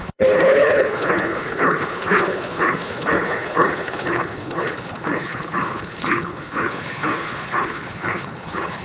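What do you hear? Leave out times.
Onboard sound of a large-scale garden-railway model train.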